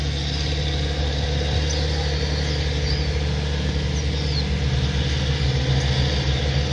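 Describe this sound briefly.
An engine running steadily with a low drone, with birds chirping over it.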